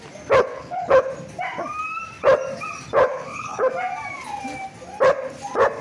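A shepherd-type dog barking excitedly in short pairs, about six sharp barks in all, with high, wavering whines between them. It is the overexcited greeting of a dog that can't contain himself.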